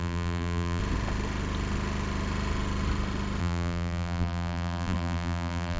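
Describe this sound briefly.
A fishing boat's engine running steadily at idle, an even mechanical drone with a constant low hum.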